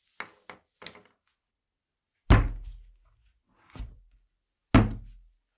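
Three quick light knocks, then three heavy thuds about a second and a half apart, the middle one softer, each dying away quickly.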